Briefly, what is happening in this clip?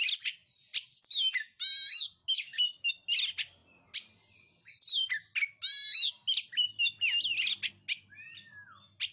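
Oriental magpie-robin (kacer) singing loudly.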